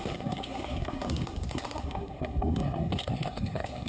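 Quick, uneven footfalls of a person running over dirt and fallen leaves, with knocks and jolts of the body-worn GoPro action camera.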